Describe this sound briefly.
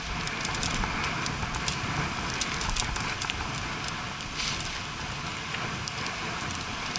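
Mountain bike ridden over a bumpy dirt track, its chain and frame rattling with sharp clicks and knocks over a steady low rumble of tyre and wind noise.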